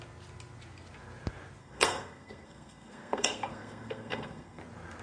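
Metal tools and small suspension bolts clinking and tapping as a T-handle hex driver works the barrel bolts out of the hub's suspension arms. A few scattered clicks, the loudest a short clatter about one and a half seconds in.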